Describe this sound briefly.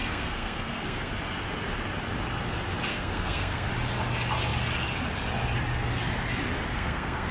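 City street traffic noise: a steady rumble of cars and other vehicles, swelling slightly now and then as vehicles pass.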